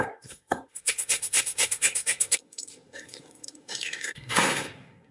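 A knife chopping red bell pepper on a wooden chopping board, about three strokes a second, then a quicker run of chopping for about a second and a half. After that, quieter sounds of a spoon stirring a thick sauce in a bowl, with a louder swish near the end.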